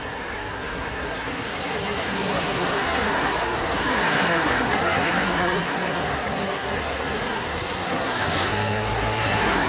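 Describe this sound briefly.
Road traffic going by, with the sound of passing cars rising and falling in slow swells.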